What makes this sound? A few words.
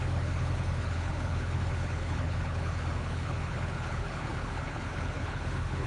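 car engine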